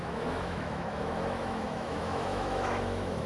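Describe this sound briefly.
Trailmaster XRX 200 go-kart's 169cc four-stroke single-cylinder engine idling.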